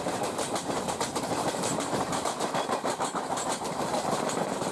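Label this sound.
train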